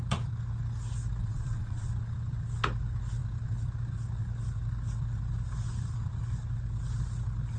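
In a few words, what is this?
paintbrush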